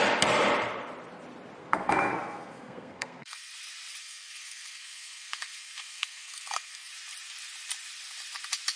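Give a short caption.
Wood chisel cleaning out a half-lap joint.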